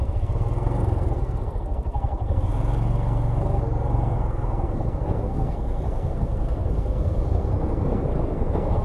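Motorcycle engine running steadily at low road speed, heard from the rider's position in slow traffic, with a brief louder knock near the end.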